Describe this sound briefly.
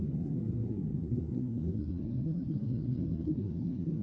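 Steady low roar of a jet airliner in flight, engine and airflow noise heard inside the passenger cabin.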